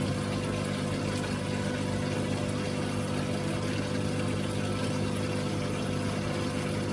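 Aquarium pump humming steadily, with a faint, even wash of moving water.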